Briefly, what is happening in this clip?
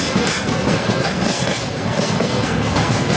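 Freight train wagons rolling past, their wheels clattering over the rail joints in a steady run of clicks, easing slightly as the last car goes by.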